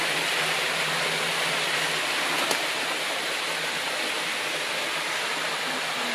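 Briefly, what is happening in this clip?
Steady rush of flowing water.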